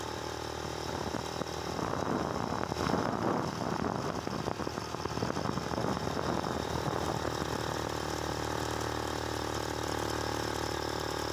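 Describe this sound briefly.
Motorcycle engine running steadily at cruising speed, with road noise, while riding along.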